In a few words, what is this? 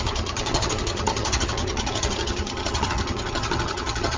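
tractor engine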